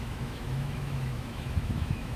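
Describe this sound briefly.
Low outdoor background noise: a faint low rumble and hum.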